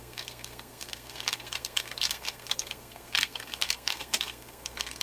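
Clear plastic bag crinkling while small electrolytic capacitors click against each other and the plastic as hands rummage through it: a quick, irregular run of rustles and ticks, busiest in the middle.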